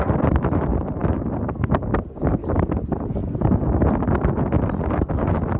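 Wind buffeting the microphone: a loud, gusty rumble with irregular crackling pops.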